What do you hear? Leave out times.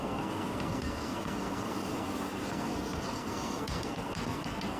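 Whiteboard marker writing.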